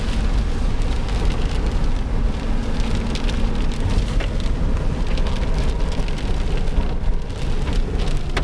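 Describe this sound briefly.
Heavy rain hitting a car, heard from inside the cabin.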